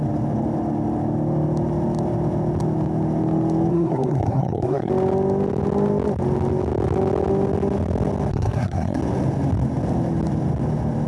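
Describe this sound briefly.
2017 Camaro ZL1's supercharged 6.2-litre V8, heard from inside the cabin, running hard at high revs on track.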